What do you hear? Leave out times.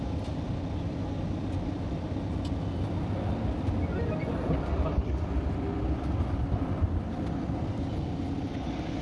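An electric city tram running, heard from inside the car.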